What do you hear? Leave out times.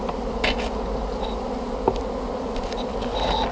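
Honey bees from an opened hive buzzing in a steady hum, with occasional sharp clicks and knocks as wooden hive frames are lifted and set down.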